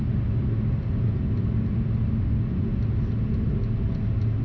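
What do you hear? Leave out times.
Cabin noise inside a Bombardier CRJ-200 regional jet climbing after takeoff: a loud, steady drone with a low hum from its turbofan engines and the rushing air.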